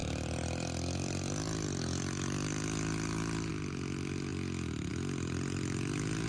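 Small commuter motorcycle engine revving hard, its pitch held high and dipping briefly, then climbing again, about four times.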